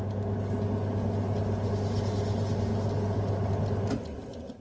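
Mini metal lathe's motor and gear train running steadily under power during a thread-cutting pass, then switched off about four seconds in and winding down, with a sharp click at the end.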